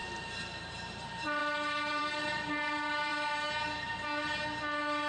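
A train horn sounds about one and a half seconds in, as a chord of steady notes. It gives four blasts, long, long, short, long: the grade-crossing signal.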